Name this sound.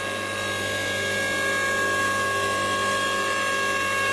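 log splitter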